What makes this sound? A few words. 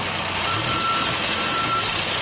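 backup alarm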